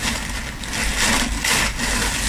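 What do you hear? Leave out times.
Plastic packaging rustling and tearing as a parcel is opened by hand.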